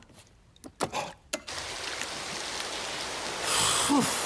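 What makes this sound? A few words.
shower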